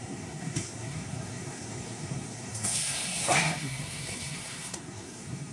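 Radio-frequency PVC welding machine running with a steady hum and a faint click about half a second in. About two and a half seconds in, a loud hiss of air lasts about two seconds, typical of the welding press's pneumatic release as the weld cycle ends.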